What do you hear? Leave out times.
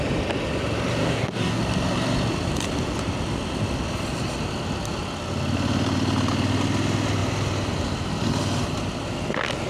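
KTM 890 Adventure R's parallel-twin engine running under way, its note rising and falling with the throttle over a steady rush of wind and road noise.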